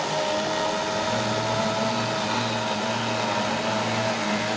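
EGO 56V battery chainsaw running under load as it cuts through a stack of 4x4 lumber, a steady whir with a thin high whine, heard faint.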